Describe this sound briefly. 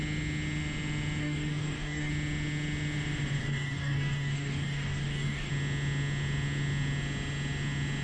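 Electric motor and propeller of a Slowstick RC plane running steadily in flight: a steady drone with a higher whine.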